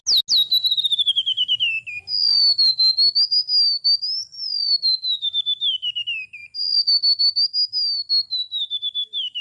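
Golden-bellied gerygone (remetuk laut) singing: three long phrases of high, thin whistled notes that waver and step downward in pitch, the middle one rising a little before falling away.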